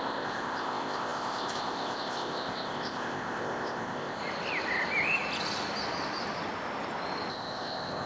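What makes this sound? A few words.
birds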